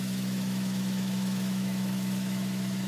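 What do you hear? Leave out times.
A machine engine running steadily at one constant pitch while a yacht on its cradle is hauled along the slipway rails.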